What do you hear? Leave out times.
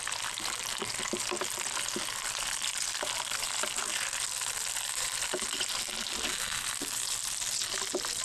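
Strips of kimbap ham sizzling in oil in a small rectangular pan, a dense crackling with a few light clicks.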